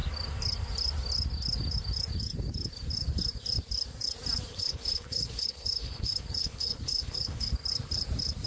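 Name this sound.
cricket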